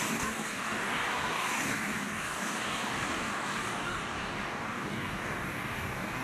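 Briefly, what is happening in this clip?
City transit buses driving out past one after another, with engine drone and tyre and road noise.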